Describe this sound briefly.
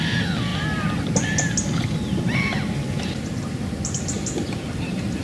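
Small birds chirping and calling over and over, with quick runs of three or four high notes, over a steady low background noise.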